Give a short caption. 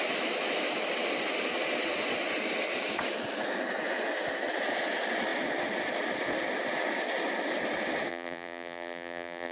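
Handheld gas soldering torch burning with a steady hiss as its flame heats a twisted wire splice for soldering.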